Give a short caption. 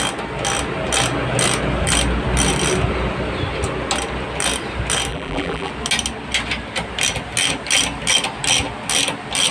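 A socket ratchet wrench clicking as it is swung back and forth to turn the threaded rod of a motorcycle shock spring compressor, opening the compressor to free the rear shock's spring.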